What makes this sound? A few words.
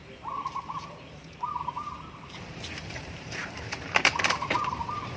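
rice paper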